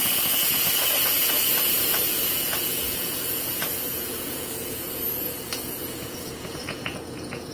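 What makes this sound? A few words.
pressure cooker valve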